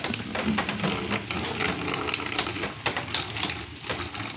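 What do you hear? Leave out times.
Vinegar being poured from a small plastic bottle into a larger plastic bottle, with many irregular clicks and taps from the plastic bottles being handled.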